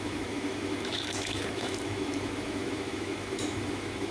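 A silicone spatula stirs milk and custard as it thickens in a nonstick wok, with a wet slosh. A few quick scraping strokes come about a second in, and a light click comes near the end. A steady low hum runs underneath.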